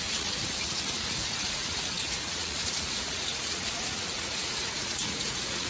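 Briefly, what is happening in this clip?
Heavy rain pouring onto stone paving: a steady, dense hiss flecked with sharp little drop impacts.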